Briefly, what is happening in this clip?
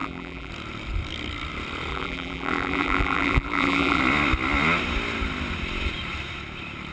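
Motocross dirt bike engine being raced, revving up and falling off again and again through the turns and straights, with wind rumbling on the helmet-mounted microphone.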